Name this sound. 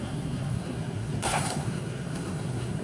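deep frying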